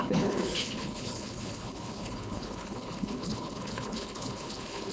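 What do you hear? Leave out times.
Tomato and chilli curry gravy simmering in a Noxxa electric cooker pot: a faint, steady bubbling.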